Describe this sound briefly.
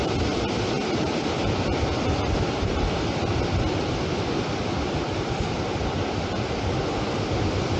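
Steady wind noise blowing over an outdoor microphone, a constant hiss with an uneven, gusty rumble underneath.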